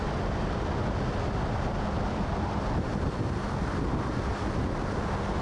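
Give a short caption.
Steady wind rush buffeting the microphone of a motorcycle cruising at highway speed, with the engine's even drone underneath and no change in speed.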